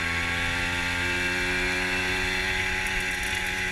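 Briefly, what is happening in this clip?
Fantic TI sports moped's two-stroke engine running while riding, over a steady rushing noise.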